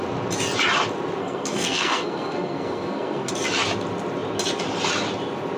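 A spatula stirring and turning wilted spinach in a nonstick frying pan: four or five short scrapes and rustles against the pan, over a steady faint hum.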